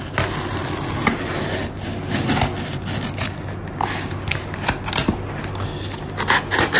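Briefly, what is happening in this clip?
Hobby knife blade cutting the packing tape and cardboard of a parcel: scattered sharp clicks and scrapes.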